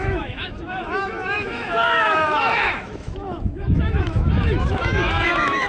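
Rugby players and touchline spectators shouting and calling out, several distant voices overlapping throughout.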